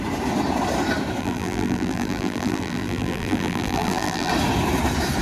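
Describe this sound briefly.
Freight cars of a manifest train rolling past at close range: a steady rumble of steel wheels on rail with a clickety-clack and scattered sharp clicks as the trucks cross rail joints.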